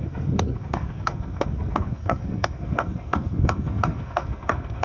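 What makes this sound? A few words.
tapping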